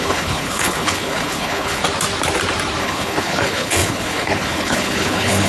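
Sharp plastic clicks and taps as a laptop's opened case and small internal parts are handled, about five at irregular moments, the loudest about four seconds in, over a faint steady hum.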